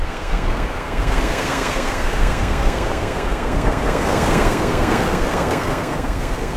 Sound of the waves, Very hot weather, In the beach
Zoom H6 XY
馬祖列島 (Lienchiang), 福建省 (Fujian), Mainland - Taiwan Border